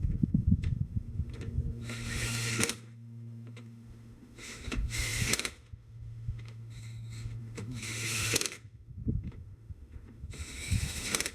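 Cordless impact wrench running lug nuts onto a rear wheel's studs in about five short bursts, each a second or less, its motor whine rising and falling, with clatter between the bursts.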